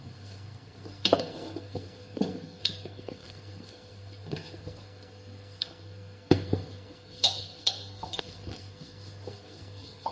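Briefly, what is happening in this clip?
Wooden rolling pin rolling out paratha dough on a rolling board, with irregular sharp clacks and knocks as the pin strikes the board.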